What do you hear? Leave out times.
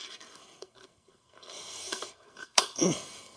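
Hands fitting the chrome trim ring onto a motorcycle's LED headlight: scattered clicks, knocks and scrapes of metal parts, with soft rustling between them.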